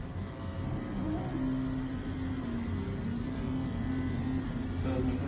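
Electric pet hair clipper buzzing steadily as it shaves a long-haired cat's fur, its pitch wavering slightly.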